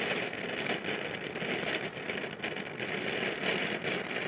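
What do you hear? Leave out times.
Consumer ground fountain firework burning.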